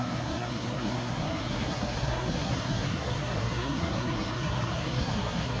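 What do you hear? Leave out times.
Case IH combine harvesting standing corn, its engine and threshing machinery running at a steady, even drone.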